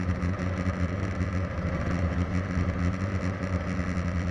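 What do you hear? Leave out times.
Blade 350 QX3 quadcopter's electric motors and propellers in flight, heard from its onboard camera: a steady, loud buzzing hum whose pitch wavers a little as it manoeuvres.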